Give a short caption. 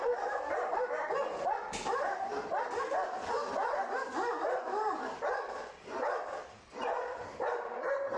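Several Kangal dogs barking at one another without pause in a dominance squabble.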